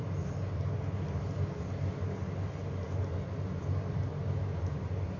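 Steady low rumble of kitchen background noise, with no distinct clatter or bubbling standing out.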